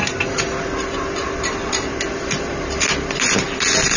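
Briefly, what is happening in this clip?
Scattered light clicks and knocks of metal scooter parts being handled.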